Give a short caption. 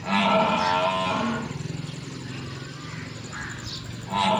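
Cattle mooing.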